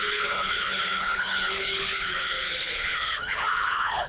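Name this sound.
human scream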